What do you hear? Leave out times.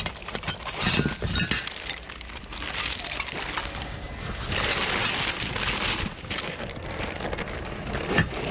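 Continuous clatter and clinking of hard goods, glass among them, being shuffled and rummaged through in a thrift-store bin.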